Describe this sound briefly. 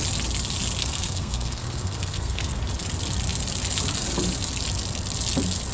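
Hose water spraying and splashing onto a yacht's fibreglass bulwark, rinsing off soap before it dries: a steady hiss and splash.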